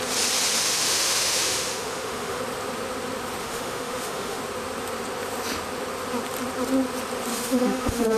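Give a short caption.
Honeybee swarm buzzing steadily around a hive entrance as the bees are shaken in and march into the box.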